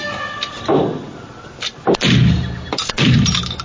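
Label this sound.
shotgun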